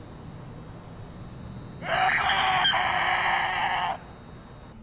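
A man's loud, harsh yell, held for about two seconds from about two seconds in and cutting off abruptly, over a steady hiss of outdoor ambience.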